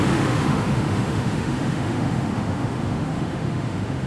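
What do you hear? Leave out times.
Cars and motorbikes driving through a flooded street: a steady wash of tyres through standing water and passing engines.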